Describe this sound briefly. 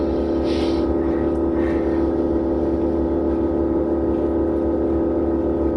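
Steady hum of a machine running in the room, several constant tones held without change.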